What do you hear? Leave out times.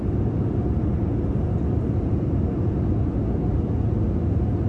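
Steady cabin noise of a Boeing 787-9 Dreamliner in cruise: a deep, even rush of airflow and engine noise that does not change.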